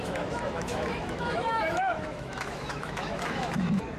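Voices of players and onlookers shouting across an outdoor football pitch, with scattered sharp knocks and a louder thump near the end.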